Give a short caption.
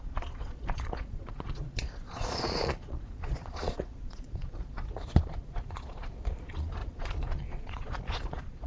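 Close-miked wet chewing and mouth sounds of steamed chicken momos soaked in gravy, eaten by hand.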